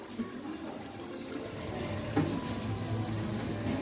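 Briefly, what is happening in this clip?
A steady rush of running water under faint background voices, with two short clicks.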